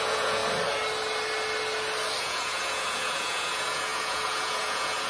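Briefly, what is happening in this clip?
Babyliss hot air brush running steadily: a constant rush of blown air with a thin motor whine.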